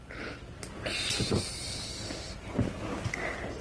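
A child's breathy hissing, with two sharp knocks about a second and a half and nearly three seconds in.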